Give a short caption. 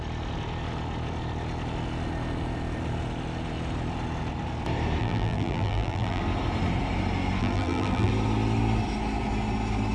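ATV engine running while riding.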